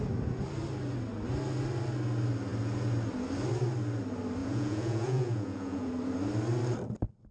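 FPV racing quadcopter's brushless motors and propellers whining, heard from the camera on board, the pitch rising and falling in waves with the throttle. About seven seconds in there is a short knock as it comes down in the grass, and the motors cut out.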